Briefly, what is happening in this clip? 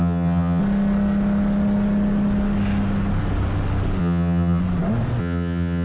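BMW E36 race car engine at high revs, heard on board while lapping.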